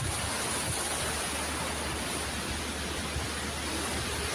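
Surf breaking on a pebble beach: a steady rushing wash of waves, with a couple of short low thumps in the first second.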